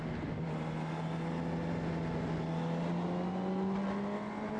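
2004 Yamaha R1's inline-four engine pulling under throttle, its pitch climbing slowly and steadily as the bike gains speed, with rushing wind noise.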